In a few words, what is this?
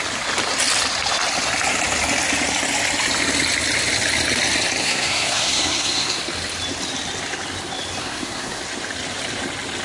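flowing water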